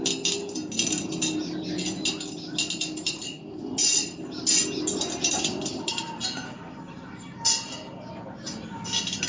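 Steel bicycle spokes and spoke nipples clinking against each other and the rim as a wheel is laced by hand: irregular, light metallic clicks and ticks.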